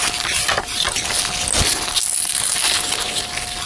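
Handling noise: rustling and a few sharp clicks as test leads and wires are handled with nitrile-gloved hands, with a faint steady tone underneath.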